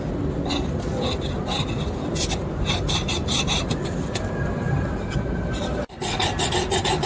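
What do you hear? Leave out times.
Felt-tip marker drawing on paper.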